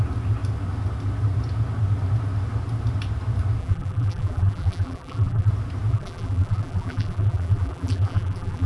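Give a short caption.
Steady low background hum with a few faint, scattered mouse clicks.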